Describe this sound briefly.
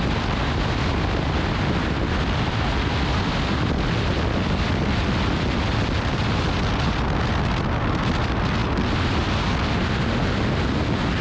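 Steady wind rush buffeting the microphone of a camera on a moving motorcycle, a loud even rumble strongest at the low end.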